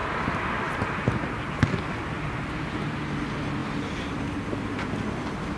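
Steady outdoor background hiss, with sharp knocks of a soccer ball being kicked, two of them about half a second apart between one and two seconds in.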